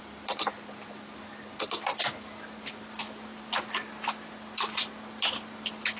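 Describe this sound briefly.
Computer keyboard being typed on: a scattered run of short, light key clicks.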